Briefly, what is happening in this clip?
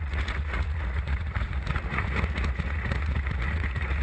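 Skis sliding and scraping over packed snow during a fast downhill run, with heavy wind rumble on a ski-mounted camera's microphone.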